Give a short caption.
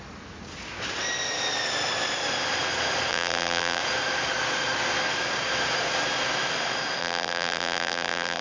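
A few sharp metal clicks as a spanner tightens the brass nut of the rotating wash brush onto the lance.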